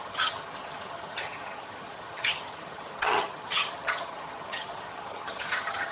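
Eggs being cracked into a blender jar: a string of short, sharp taps and shell cracks, with the loudest about three seconds in.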